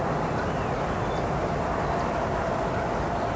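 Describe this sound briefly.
Steady low rumble of road traffic crossing the tracks and distant diesel locomotives approaching, with a few faint bird calls.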